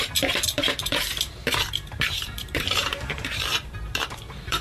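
Cooking utensil clinking and scraping against a pot of soup. There is a quick run of clinks in the first two seconds, then scraping, and one sharp knock near the end.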